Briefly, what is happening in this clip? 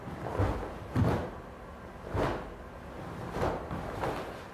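Bare feet striking a mat and a taekwondo uniform snapping with each block and strike while a poomsae is performed.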